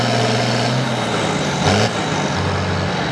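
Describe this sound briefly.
A hot stock pulling tractor's turbocharged diesel engine running flat out at a steady pitch under the load of the sled.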